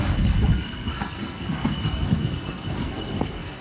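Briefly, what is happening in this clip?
Heritage train running along the track with a continuous low rumble and a steady high-pitched wheel squeal.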